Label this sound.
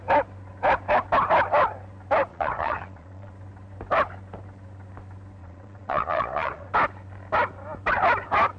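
dog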